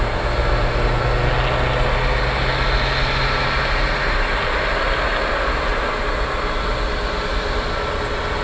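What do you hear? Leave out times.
Airliner jet engines at takeoff power, a steady rushing roar that slowly eases as the jet climbs away.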